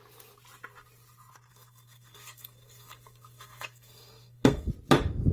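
Light clicks and scratches as a small tin oiler can and its chained cap are handled. About four and a half seconds in there are a few loud knocks. At the very end a handheld rotary tool spins up.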